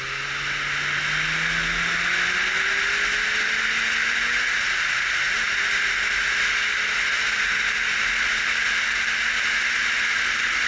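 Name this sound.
motorcycle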